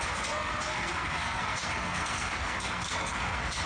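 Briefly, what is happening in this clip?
HO scale model freight cars rolling past on the track.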